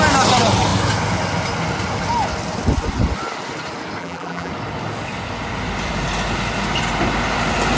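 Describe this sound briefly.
Road traffic passing close by on a two-lane road.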